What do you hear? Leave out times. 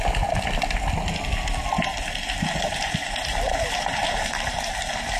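Underwater sound picked up by a diving camera: a steady hiss and low rumble with many scattered sharp clicks and crackles.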